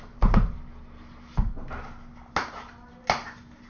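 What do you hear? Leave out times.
A cardboard hobby box of 2021-22 Leaf Art of Hockey cards being handled and opened: a string of sharp clicks, taps and rustles as the seal and lid are worked off.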